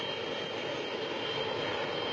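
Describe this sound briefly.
Freight train rolling along the track.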